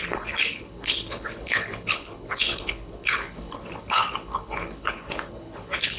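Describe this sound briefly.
A person chewing rice and tilapia fish curry close to the microphone, with a steady stream of wet smacking clicks and crunches.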